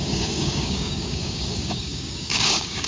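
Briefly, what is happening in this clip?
Steady low rumble of the charcoal forge's air blast fading away.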